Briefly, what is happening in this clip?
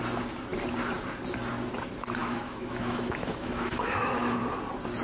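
Close-miked eating of a sausage, egg and cheese bragel sandwich: biting and chewing, with irregular wet mouth clicks and soft crunches.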